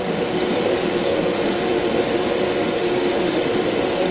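Large electric fan running steadily: a constant rush of air with a thin steady tone in it.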